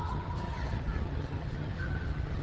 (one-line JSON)
{"title": "Sec., Beitou Rd., Beitou Dist., Taipei City - MRT train sounds", "date": "2015-07-30 19:03:00", "description": "under the track, MRT train sounds\nPlease turn up the volume a little. Binaural recordings, Sony PCM D100+ Soundman OKM II", "latitude": "25.13", "longitude": "121.50", "altitude": "10", "timezone": "Asia/Taipei"}